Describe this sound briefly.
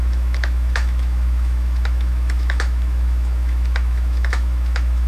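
Computer keyboard being typed on in slow, irregular single keystrokes, over a steady low hum.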